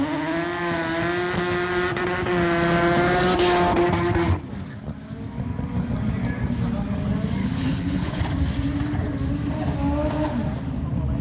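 Mazda RX-3 drag car's engine revved up and held at high revs with tyres squealing, typical of a burnout, dropping away suddenly about four and a half seconds in. The engine then carries on quieter, its pitch rising again as it runs down the strip.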